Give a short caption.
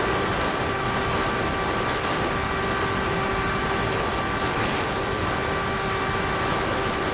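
Firstar 2000 FPV model plane's electric motor and propeller running at a steady cruise, heard from its onboard camera: an even whine of several fixed tones over a constant rushing of air.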